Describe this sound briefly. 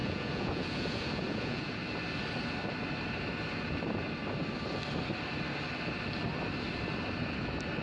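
A ship's engine drones steadily under wind buffeting the microphone and sea rushing past the hull.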